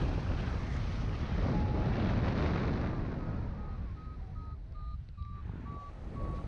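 Airflow buffeting the camera microphone on a paraglider in flight, a steady rushing. In the second half a flight variometer beeps in short even pips, about two a second, its pitch easing slowly down: the instrument signalling that the glider is climbing in lift.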